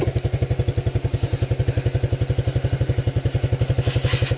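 Small vehicle engine running at a low, steady speed, an even chugging of about fourteen pulses a second.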